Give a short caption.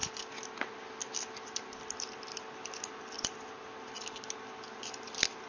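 Hands handling small parts and packaging from a soldering iron kit.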